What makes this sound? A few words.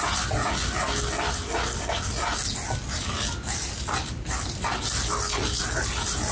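sand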